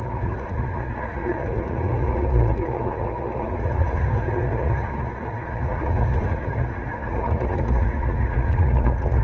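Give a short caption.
Steady rumble of a ride-on miniature train's cars rolling along the rails, heard close to the rear car's wheels, with the loudness rising and falling slightly.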